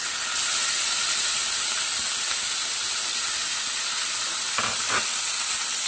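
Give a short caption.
Soaked samak (barnyard millet) rice sizzling in hot ghee in a frying pan just after it is added: a steady, even hiss.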